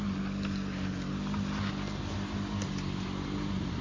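ATV engine idling steadily at an even pitch.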